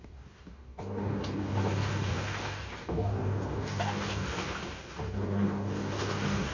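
Samsung top-load washing machine running a wash cycle: the motor starts about a second in with a low hum over water swishing in the drum, the hum breaking briefly every couple of seconds.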